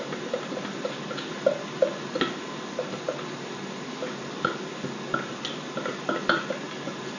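Spatula scraping thick chili paste out of a plastic food-processor bowl into a wooden bowl: irregular light knocks and taps with a hollow ring, about two a second.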